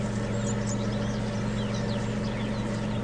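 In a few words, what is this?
bird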